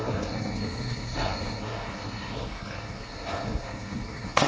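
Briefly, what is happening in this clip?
Shotgun shots fired at clay targets, each a sharp bang with a rolling echo.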